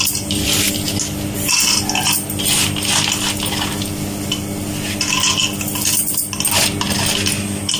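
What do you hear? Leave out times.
Soaked, drained moong dal being scraped by hand out of a plastic colander into a plastic bowl: soft, irregular rustles and taps of wet lentils against plastic.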